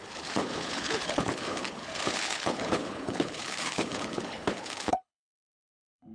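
Fireworks going off: about a dozen sharp bangs and crackles over a steady hiss of heavy rain, cutting off suddenly about five seconds in.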